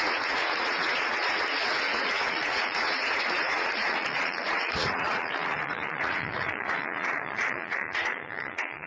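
Audience applauding: a loud, dense run of many hands clapping that fades away near the end.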